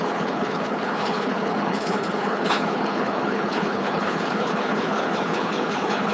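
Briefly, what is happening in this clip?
Diesel locomotives, including an ex-Burlington Northern GP38-2, rolling slowly past with their engines running and wheels clicking over rail joints.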